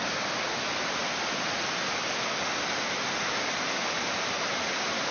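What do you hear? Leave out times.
Swallow Falls, a waterfall in several channels, pouring steadily over rocks in an even rush of water.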